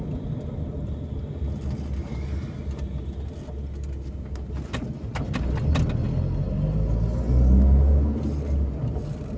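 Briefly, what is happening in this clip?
Car engine and road noise heard from inside the cabin while driving through town, the engine note rising and swelling several times as the car picks up speed, with a few sharp clicks.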